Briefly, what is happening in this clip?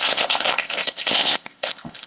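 Foil wrapper of a 2014 Bowman trading-card pack being torn open and crinkled by hand.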